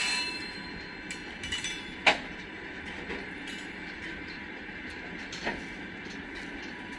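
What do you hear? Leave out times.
Open freight wagons of a freight train rolling past on the rails with a steady wheel rumble.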